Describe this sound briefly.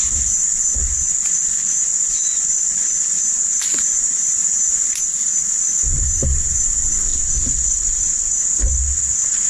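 Steady, high-pitched insect chorus of trilling crickets running on without a break.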